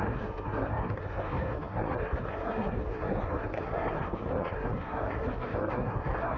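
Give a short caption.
Steady wind buffeting on the microphone over rushing and splashing water as a surfski is paddled hard, the paddle blades splashing with each stroke.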